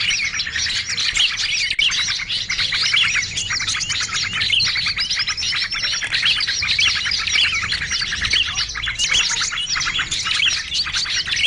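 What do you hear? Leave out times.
Dense, unbroken chatter of many small songbirds chirping and trilling over one another: a mixed 'noisy birds' lure recording (suara pikat) of the kind played to draw wild birds in.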